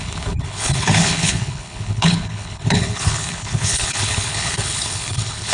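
A metal spoon stirring chopped tomatoes and onion in a steel frying pan over a steady sizzle of frying, with a few sharp taps of the spoon against the pan.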